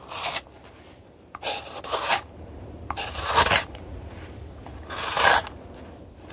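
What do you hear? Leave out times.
A straight carving knife slicing shavings from the inside of a green, undried wooden cup.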